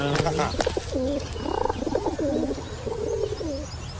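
Pigeon cooing: a series of low, repeated coos about a second in, following a brief voice at the start.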